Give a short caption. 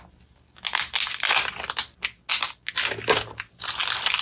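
Packaging being handled and unwrapped.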